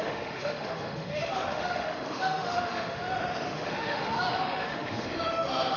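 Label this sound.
whistle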